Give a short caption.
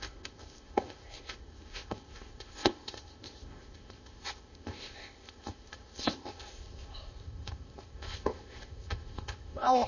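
Tennis ball struck back and forth by racquets in a rally on a clay court.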